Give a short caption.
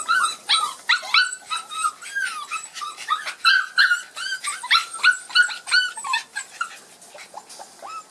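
Border collie puppies whining.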